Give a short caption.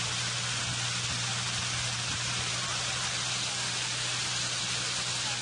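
Water of a man-made stone waterfall pouring and splashing onto stacked stones, a constant even rush, with a steady low hum underneath.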